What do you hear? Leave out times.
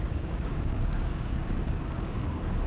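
Steady low rumble of a bicycle ride on a paved path.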